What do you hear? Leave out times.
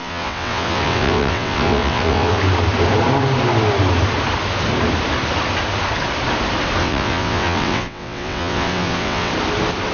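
Heavy rain pouring steadily onto leaves and the ground, a dense, even hiss that breaks off briefly a few times.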